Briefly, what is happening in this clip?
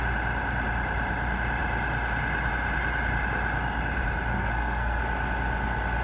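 Small single-winding refrigerator fan motor, built without a capacitor, running steadily with its blade spinning: a constant hum with a steady high whine.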